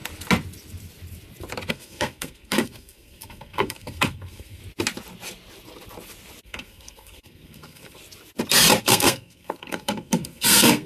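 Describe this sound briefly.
A series of sharp plastic clicks and knocks as bumper-cover push clips and parts are pressed back into place.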